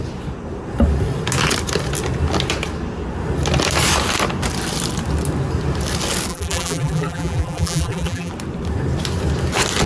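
Plastic grocery packaging crinkling and rustling as bagged greens, a bag of shredded cheese and a wrapped tray of mushrooms are handled, with a few sharp knocks as items are set down on a wooden table.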